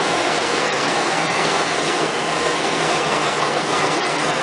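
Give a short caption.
Liebherr R 950 Demolition long-front excavator at work: its 200 kW diesel engine and hydraulics running steadily under load, mixed with the continuous crunching and crumbling of concrete as the demolition tool breaks into the wall, with no single crash standing out.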